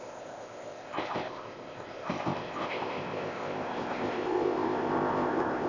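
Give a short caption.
JR West 103 series electric train rolling past close by, with wheels clattering over the rail joints and a whine that falls in pitch.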